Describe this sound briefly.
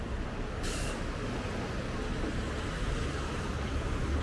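Busy city street traffic on a wet road: a steady rumble of cars and buses passing.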